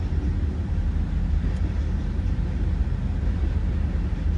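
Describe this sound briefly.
Freight train's covered hoppers and tank cars rolling past, heard as a steady low rumble from inside a car's cabin.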